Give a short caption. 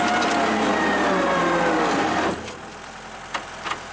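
Homemade tractor's engine running while it pushes snow with its blade, its pitch wavering up and down.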